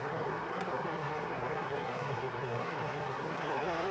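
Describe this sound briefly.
Steady running noise of an MTR East Rail Line electric train, heard from inside the crowded passenger car as it travels between stations.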